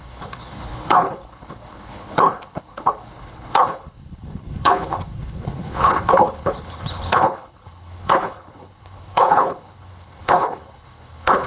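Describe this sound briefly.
Heavy Becker BK3 chopping knife (1.3 lb, 1095 Cro-Van steel) chopping into a weathered wooden stair handrail, biting out chips.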